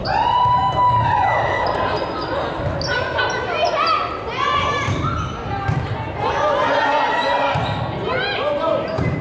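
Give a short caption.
Volleyball rally in a gym hall: sharp hits of the ball among players' calls and spectators' shouts, echoing in the hall.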